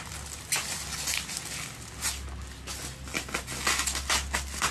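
Hands working open the foil-covered lid of a wooden packing crate: irregular sharp clicks and rustling of the packing, over a steady low hum.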